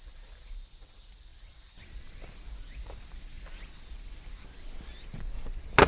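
Sneakered footsteps on a dirt forest floor with dry twigs and leaves, getting busier and louder, then a single heavy thump about five and a half seconds in as a bagged tent is set down on a tree stump. A steady high insect drone sits underneath.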